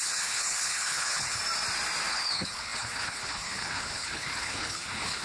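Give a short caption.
R68 subway train running along the track: a steady rumble and hiss of steel wheels on rail.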